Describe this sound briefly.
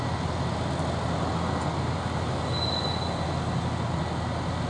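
Steady low rumble of trains in a rail yard.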